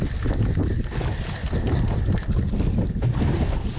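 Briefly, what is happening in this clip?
Steady wind buffeting the microphone on an open fishing boat at sea, with the sea washing along the hull.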